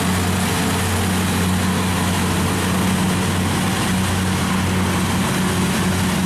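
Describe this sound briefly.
Kubota DC-70 rice combine harvester's diesel engine running steadily under load while it cuts and threshes standing rice, a continuous low hum over the rush of the machinery.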